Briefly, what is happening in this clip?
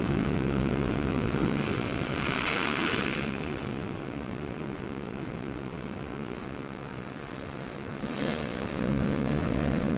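Heavy storm surf from an approaching hurricane breaking against lava-rock cliffs: a continuous wash of waves that swells and ebbs.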